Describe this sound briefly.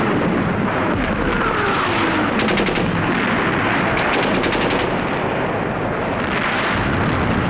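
Battle sound on a war-film soundtrack: continuous rifle and machine-gun fire over a dense rumble of explosions.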